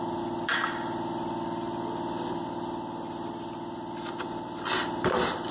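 Spatula stirring groundnuts, sesame seeds and dry coconut powder in a dry pan, with a couple of light knocks early on and a run of short scraping strokes near the end, over a steady hum.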